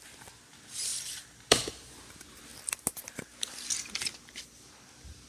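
Cardboard floor-puzzle pieces being shuffled and set down on a wooden floor: soft scraping and rustling with a few light clacks.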